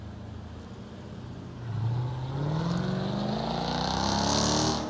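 Jeep Grand Cherokee, which the spotter suspects is a Trackhawk, accelerating hard away. About two seconds in its engine note climbs steadily in pitch and stays loud for about three seconds, then falls away near the end.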